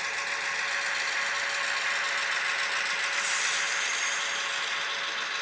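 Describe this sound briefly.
HO scale model train running along the track: a steady mechanical whirr and rattle from the locomotive's motor and the cars' wheels.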